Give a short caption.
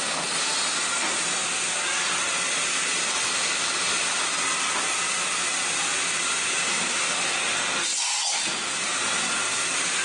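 Mazak Super Mold Maker 2500M CNC vertical machining center running, a steady loud hiss with machine whine.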